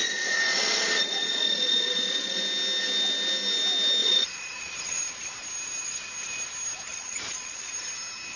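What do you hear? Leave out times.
Makita trim router spinning as the spindle of a CNC milling machine, a steady high whine with the cutter routing a groove into a wooden board, and a vacuum hose drawing off the chips.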